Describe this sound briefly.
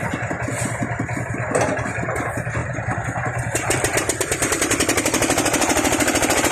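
The engine of a site concrete mixer with a hoisted loading hopper, running steadily.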